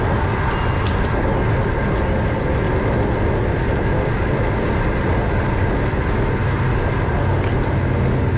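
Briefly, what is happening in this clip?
Steady wind rushing over a GoPro action camera's microphone while cycling, mixed with road traffic noise from passing cars.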